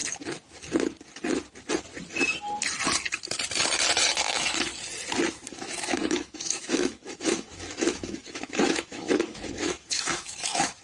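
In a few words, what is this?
ice chewing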